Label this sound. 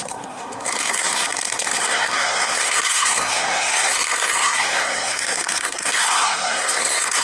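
water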